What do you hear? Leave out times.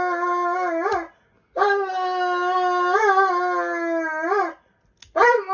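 Doberman pinscher screaming in long, steady, high wails, three in a row with short breaks for breath. It is a fuss at having its nails clipped while held down, which the owner says does not hurt. A sharp click falls in each gap.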